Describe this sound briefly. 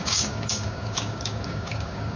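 Boiled crawfish being cracked and peeled by hand: scattered small clicks and crackles of shell.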